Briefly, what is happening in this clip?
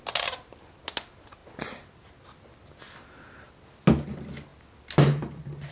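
Sharp clicks and light knocks of 3D-printed plastic projectiles being handled and set down on a plastic folding table, in irregular bunches with pauses between them.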